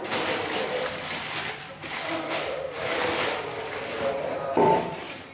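Plastic bag rustling as its contents are tipped and shaken into a stainless steel storage tin, with one sharp metallic clank and a short ring nearly four and a half seconds in.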